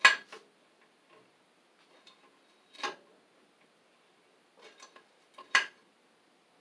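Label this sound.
expansion tank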